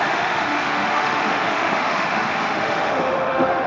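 Football stadium crowd, a steady wash of cheering and noise celebrating the home side's goal.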